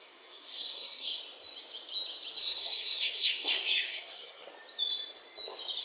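A short, loud burst of TV-static noise, then chirping birdsong over a steady hiss, with quick runs of high chirps and falling notes.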